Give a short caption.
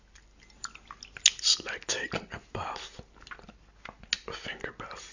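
Fingers dabbling in water in a hand-held ceramic bowl close to the microphone: irregular drips and small splashes coming in clusters.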